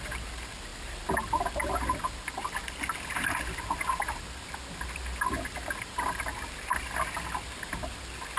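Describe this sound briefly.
Wooden canoe paddle stroking through calm lake water beside a big canoe.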